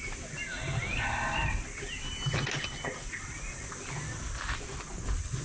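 A farm animal calling once for about a second, starting about half a second in, with a sharp click a little later.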